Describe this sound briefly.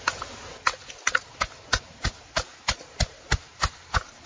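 Wooden pestle pounding red chilies and garlic in a wooden mortar.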